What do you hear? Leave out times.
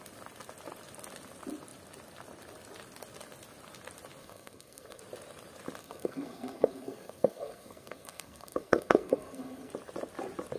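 Finely chopped herbs sizzling in oil in a non-stick frying pan, with a wooden spatula scraping and knocking against the pan as they are stirred.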